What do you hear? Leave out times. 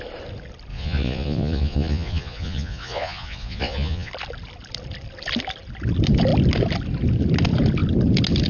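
Small boat paddled up a narrow, stick-choked creek.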